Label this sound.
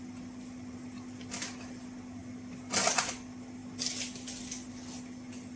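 soldering tools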